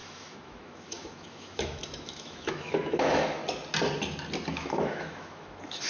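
Brass denture flasks in their screw clamp being handled: several metal knocks and clinks between about two and five seconds in. The flasks are packed with acrylic and about to be heat-cured.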